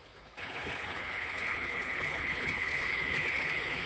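Märklin model train running close by on its metal track: a steady wheel rumble with a high whine over it, coming in suddenly about half a second in.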